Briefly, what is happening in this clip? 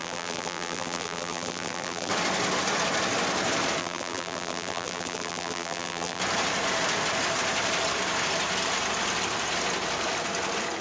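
Sonalika DI-734 tractor's diesel engine running under load with the steady mechanical noise of its mounted wheat reaper cutting standing wheat.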